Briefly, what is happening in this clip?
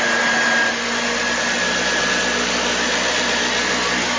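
A restored 1976 Hoover Junior upright vacuum cleaner running with a steady hum as it is pushed over a carpet. It is running as it should be.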